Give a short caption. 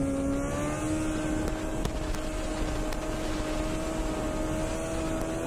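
Motorcycle engines running under changing throttle, the pitch rising and falling with the revs.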